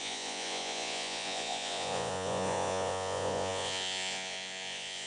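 Reciprocating saw cutting through a wooden deck post, starting abruptly and running steadily, with a deeper hum from about two to four seconds in.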